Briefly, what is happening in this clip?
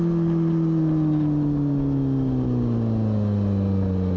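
Kawasaki Z800's inline-four engine under way.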